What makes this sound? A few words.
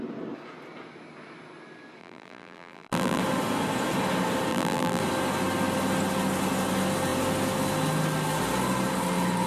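factory machinery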